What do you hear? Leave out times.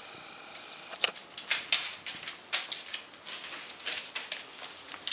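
Newspaper crinkling and rustling under Groenendael puppies' paws as they play and scramble, with quick scratchy crackles coming in irregular spells.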